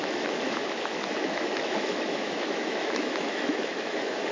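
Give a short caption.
Fast-flowing river water rushing over a shallow, rocky riffle close by: a steady, even rush.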